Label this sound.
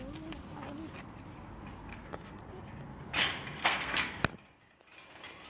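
handling noise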